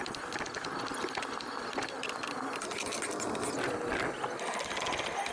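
Chef's knife chopping a red onion on a cutting board: a rapid, uneven run of sharp taps as the blade strikes the board.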